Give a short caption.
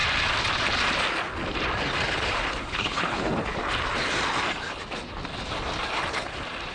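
Wind rushing over the microphone of a camera worn by a downhill skier, mixed with skis scraping over the snow.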